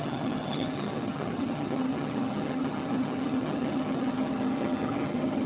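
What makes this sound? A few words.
lathe reamer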